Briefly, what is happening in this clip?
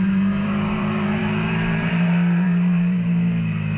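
KTM 890 Duke R parallel-twin engine heard onboard while riding, its note rising and falling over and over with the throttle, with several sudden jumps in pitch. Wind rush runs underneath.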